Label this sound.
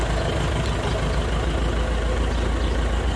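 forklift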